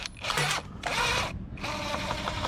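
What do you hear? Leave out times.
Cordless DeWalt 20V driver backing out the screws of a scooter's throttle housing: a few short bursts.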